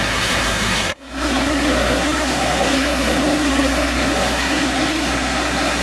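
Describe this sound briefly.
Diesel engine of an amphibious backhoe dredger running steadily, its note swelling and easing as the hydraulic excavator arm works, with a few sharp clanks.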